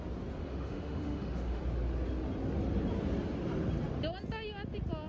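Street traffic: a vehicle engine rumbling past, swelling to its loudest about one and a half to two and a half seconds in and then fading.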